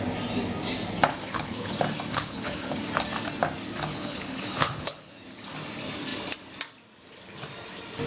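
Food-preparation clatter: a run of sharp clicks and scrapes of a metal utensil against dishes, then cheese being grated by hand on a metal grater. The middle goes quieter, with two sharp clicks.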